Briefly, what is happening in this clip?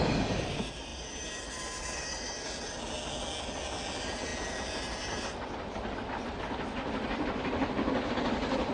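Model railway wagons rolling along the track, a steady close-up rumble with clickety-clack over the rail joints, heard from a camera riding on one of the wagons.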